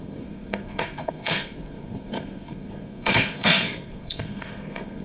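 Wooden jigsaw puzzle pieces clicking and knocking against each other and the tabletop as they are handled and pressed into place. It comes as a few light taps, then a louder cluster of knocks a little past halfway, the loudest of them about three and a half seconds in.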